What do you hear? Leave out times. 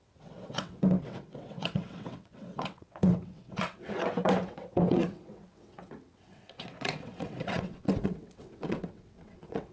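Plastic frame-spacer rakes handled and pressed into polystyrene hive boxes: irregular clicks, taps and light scraping of plastic on plastic and foam, with a few sharper knocks.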